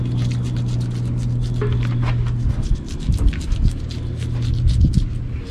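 Knife slicing along the back of a whole, scaled striped bass, the blade crackling through scales and skin in many small scratchy clicks, over a steady low hum.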